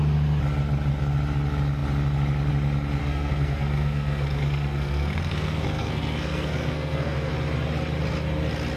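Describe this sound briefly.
Diesel tractor engines running with a steady, unchanging note, the nearest a John Deere 5050D.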